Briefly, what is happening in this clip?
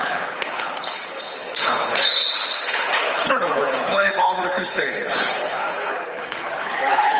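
Basketball bouncing on a hardwood gym floor during play, with indistinct voices of players and spectators calling out, echoing in the large hall.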